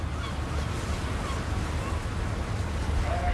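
Birds calling faintly over a steady low rumble: a few short calls in the first half, then a pair of lower calls near the end.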